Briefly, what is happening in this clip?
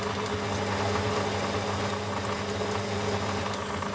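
Myford lathe running steadily with a constant motor and belt-drive hum, while a tailstock drill bores the tapping-size hole in a soft steel MT2 arbor.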